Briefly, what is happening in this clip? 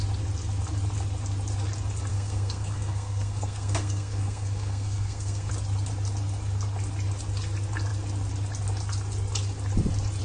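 Chicken and potato gravy simmering in a non-stick pan, a faint bubbling and crackling over a steady low hum, with a few soft knocks as fried potatoes are set into the pan.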